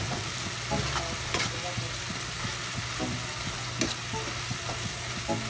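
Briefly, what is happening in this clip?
Tomatoes and onions sizzling and frying in a wok, with a spatula stirring and clicking against the pan several times.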